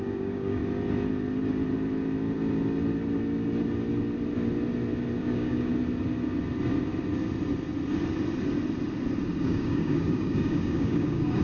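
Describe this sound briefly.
Koenigsegg Regera's twin-turbo V8 at full throttle on a standing-start record run, its note rising slowly and smoothly with no gear changes, as it has a single-speed direct drive.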